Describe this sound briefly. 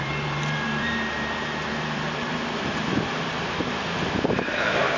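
Class 221 Super Voyager diesel-electric multiple unit approaching slowly, its underfloor diesel engines running with a steady low note.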